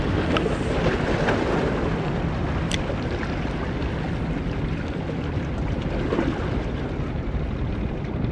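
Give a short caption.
Sea waves washing against breakwater rocks, with wind buffeting the microphone as a steady rumble.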